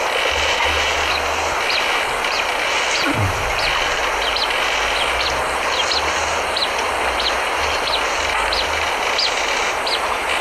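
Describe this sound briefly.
Field recording of blue-winged teal.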